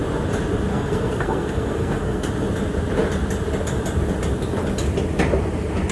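Steady low rumble and hum of an underground metro station, with scattered light clicks.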